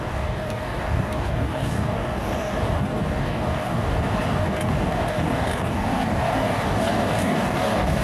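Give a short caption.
A passenger train running past, wheels rumbling on the rails.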